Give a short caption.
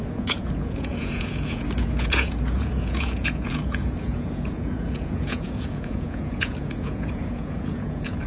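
Close-miked eating sounds: a person chewing rice and curry with wet mouth clicks and smacks, the fingers working the rice on a steel plate.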